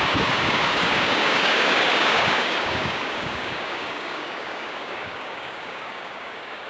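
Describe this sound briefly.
Small sea waves breaking and washing up a sandy beach.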